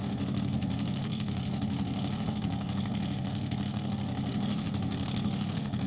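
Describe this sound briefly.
An engine idling steadily at an unchanging pitch, with a steady high hiss over it.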